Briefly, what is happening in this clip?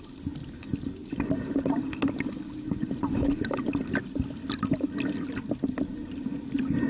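Water heard with the phone swimming among sea turtles, most likely underwater: a steady low hum with many scattered crackling clicks.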